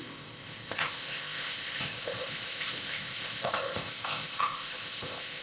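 Chopped onions, shallots and ginger-garlic-green chilli paste sizzling steadily in hot oil in an aluminium kadai. A metal slotted spoon stirs them, scraping and clicking against the pan about five times.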